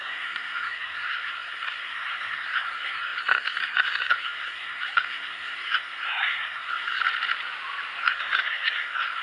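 MoFangGe QiYi WuQue stickerless 4x4 speed cube being turned fast in a solve: quick runs of plastic clicks and clacks in bursts with short pauses between them, over faint background chatter.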